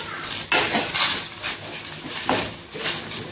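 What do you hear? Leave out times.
Chopsticks knocking against a small stainless-steel saucepan as chopped greens are stirred in it: a few scattered clicks, about four.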